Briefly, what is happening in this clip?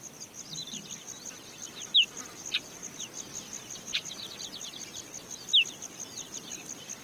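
Steady, evenly pulsing high chirring of insects, with faint scattered chirps.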